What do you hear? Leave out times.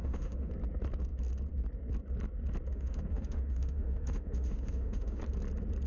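Wind buffeting the microphone of a camera riding a mountain bike downhill, a loud steady rumble, with the bike and its tyres rattling and clattering over a rough dirt trail.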